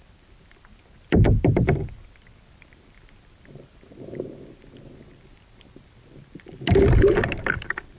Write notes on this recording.
-A soundscape, -A photo of the place, -Write the exact location and some infos about you, And we will post it ASAP